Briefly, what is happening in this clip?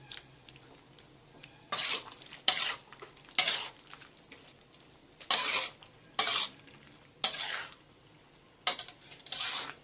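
Slotted metal spatula scraping and stirring a thick pork-and-vegetable stew in a large metal pan.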